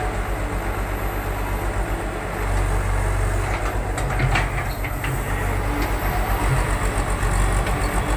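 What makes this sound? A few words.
excavator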